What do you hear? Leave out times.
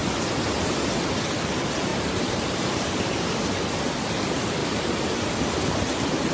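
Fast-flowing floodwater rushing and churning in a torrent: a steady, dense rush of water noise.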